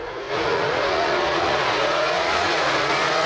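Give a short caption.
A straight-axle gasser drag car launching from the starting line at wide-open throttle.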